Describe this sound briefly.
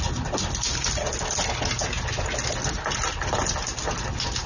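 Water trickling and draining from a water softener's just-disconnected supply line: residual water still running out after the house water has been shut off.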